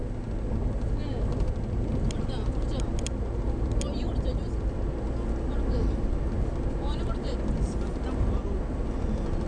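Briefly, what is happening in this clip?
Steady road and engine rumble heard inside a moving car's cabin at highway speed, with a faint steady hum and a few light clicks and rattles.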